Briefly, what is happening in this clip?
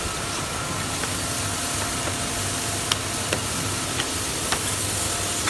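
Wooden compression molding being pried loose and pulled off a fiberglass door's glass panel: a handful of short, sharp clicks and snaps at irregular intervals.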